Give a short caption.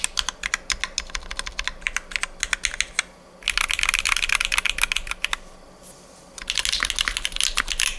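Typing on a Typemaster 180 mechanical keyboard with a brass plate, lubed and filmed Alpaca V2 linear switches, Durock V2 stabilizers and GMK keycaps. Fast runs of key strikes come in bursts, with brief pauses between them.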